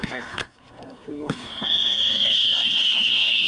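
Aerial firework shells: two sharp bangs about a second apart, then a loud high whistle from about one and a half seconds in, slowly falling in pitch, with people talking faintly underneath.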